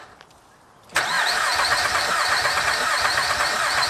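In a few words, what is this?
car engine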